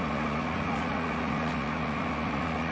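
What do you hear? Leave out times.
A vehicle engine idling steadily: a constant low hum with an even rush of noise over it, holding the same pitch throughout.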